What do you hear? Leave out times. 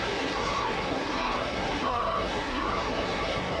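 Norfolk Southern freight train's cars rolling past with a steady rumble of wheels on rail.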